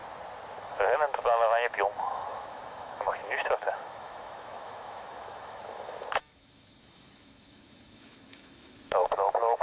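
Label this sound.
radio voice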